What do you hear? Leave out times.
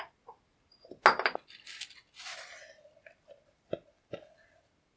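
A cloth rubbing linseed oil into a freshly turned wooden handle.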